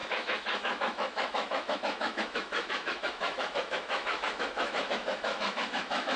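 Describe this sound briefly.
BR Britannia class 4-6-2 steam locomotive 70013 Oliver Cromwell, its two-cylinder exhaust beating in a rapid, steady rhythm that grows louder as it approaches.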